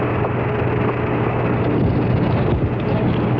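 Steady radio hiss with a low hum from the Apollo 14 air-to-ground voice link, an open channel between transmissions.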